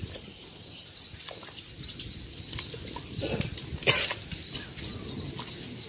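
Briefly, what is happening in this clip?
Whole fish being handled and slid off a board into a pot of simmering broth: soft knocks, rustles and plops.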